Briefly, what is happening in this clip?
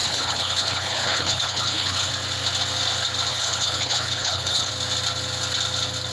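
Vermeer BC200 disc wood chipper chewing through hand-fed branches, its engine running steadily under the noise of the chipping.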